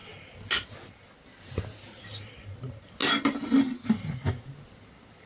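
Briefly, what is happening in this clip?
Metal kitchenware clinking and clattering: a spoon against dishes and the lid and cup of a large aluminium flask being handled. A handful of separate sharp clinks.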